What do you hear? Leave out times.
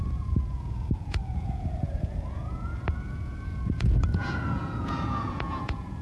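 Emergency vehicle siren wailing.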